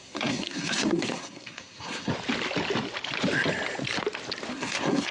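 Water splashing and sloshing with irregular knocks and clatters, as a hooked bass thrashes at the surface and is fought to the boat.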